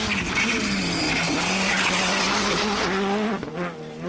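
Škoda Fabia rally car's turbocharged four-cylinder engine running hard on a gravel stage, with tyres scrabbling on the loose surface. The revs dip briefly about three and a half seconds in, then climb again.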